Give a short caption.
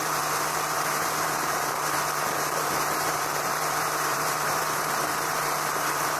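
Challenger II ultralight aircraft's engine and propeller idling steadily.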